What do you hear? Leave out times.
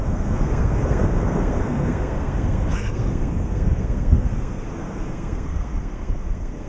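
Wind buffeting the microphone with a low rumble, over a steady rush of ocean surf.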